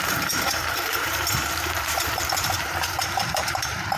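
Chopped ginger, garlic and green chillies frying in hot oil in a kadai, sizzling with many small sharp crackles, over the steady low rumble of the gas burner.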